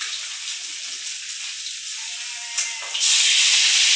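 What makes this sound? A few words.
frying food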